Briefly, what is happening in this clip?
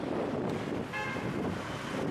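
City street traffic going by.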